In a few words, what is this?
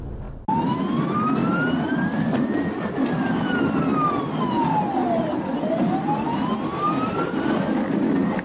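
siren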